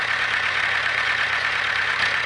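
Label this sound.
toy tractor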